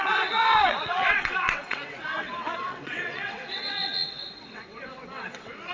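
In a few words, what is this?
voices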